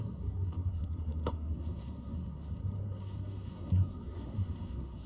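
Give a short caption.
Small clicks and taps of an iPhone 11 Pro Max's display being pressed down into its frame by hand, scattered and irregular.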